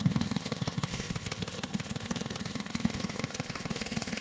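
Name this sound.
motorcycle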